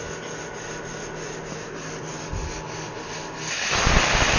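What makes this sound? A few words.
pressure cooker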